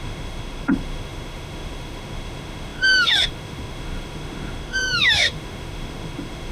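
Two cow elk mew calls, each a high held note that slides down in pitch, about two seconds apart. A short sharp chirp comes about half a second in.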